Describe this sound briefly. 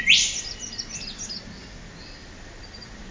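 Rainforest birds calling.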